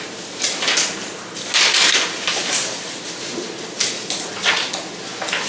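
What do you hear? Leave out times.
Classroom handling noise: scattered rustles, shuffles and soft knocks.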